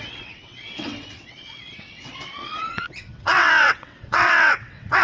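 A crow cawing three times in the second half, loud harsh calls under half a second each, coming about a second apart.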